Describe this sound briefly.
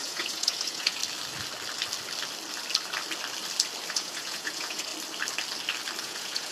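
Steady rain.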